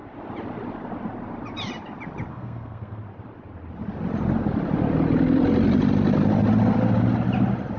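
A car drives past close by: its engine and tyre noise swell to a peak about six seconds in, then fade away. Before it there is a steady traffic hum, with a few brief high chirps about one and a half seconds in.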